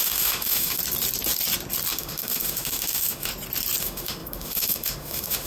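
Aluminium foil crinkling and crackling as hands wrap and twist it tightly around a flower stem, in quick irregular rustles.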